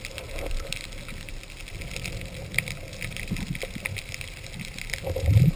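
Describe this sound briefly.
Underwater sound through a camera housing: a low rumble of moving water with scattered small clicks and crackles.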